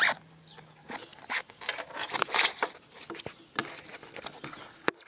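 Handling noise of the plastic hatch cover being fitted onto a Traxxas Blast RC boat hull: irregular rubbing and scraping with a string of sharp clicks and knocks.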